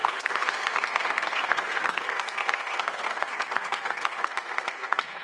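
Spectators applauding with many rapid hand claps, dying away near the end.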